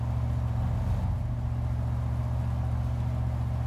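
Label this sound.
car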